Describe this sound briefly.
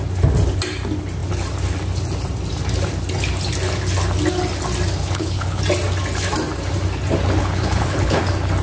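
Pot of vegetable stew boiling in an aluminium pot on a gas burner, bubbling steadily, stirred now and then with a metal ladle that gives small clinks.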